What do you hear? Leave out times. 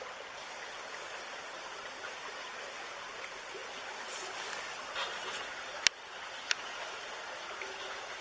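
A small forest creek running with a steady rush of water. About five short, sharp clicks stand out above it, scattered through the time.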